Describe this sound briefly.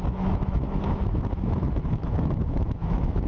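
Mazdaspeed Miata's turbocharged 1.8-litre four-cylinder engine pulling hard on track, heard from the open cockpit over rushing air.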